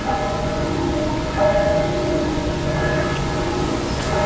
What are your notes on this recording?
Distant bells from the Heverlee church, two trains, a lot of acorns falling and bicycles circulating on it.